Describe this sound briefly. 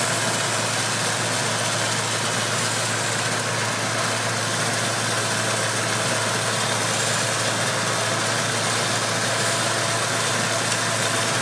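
Small engine of a 1.5-inch-scale rotary snow plow train running steadily while the rotary cuts through snow and throws it aside.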